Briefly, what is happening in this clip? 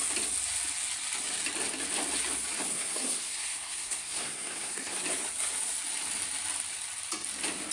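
Noodles sizzling as they are stir-fried in a metal pan on a gas stove, with a spatula scraping and tapping against the pan throughout.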